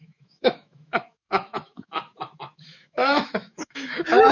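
Two men laughing hard: short bursts of snickering, breaking into louder laughter about three seconds in.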